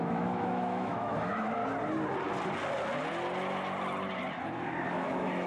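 Drift cars' engines, a BMW E30 among them, revving up and down at high revs, with the tyres screeching as the cars slide sideways in tandem.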